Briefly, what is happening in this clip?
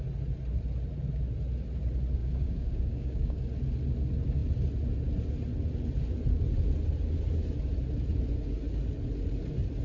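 Steady low road rumble heard inside a moving car on a rain-soaked road, with a hiss of tyres on the wet pavement.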